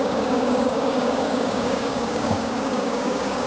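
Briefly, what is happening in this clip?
A mass of wild honeybees buzzing in a steady drone around their opened nest as the comb is handled, growing slightly louder over the stretch.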